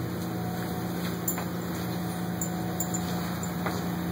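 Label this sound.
hum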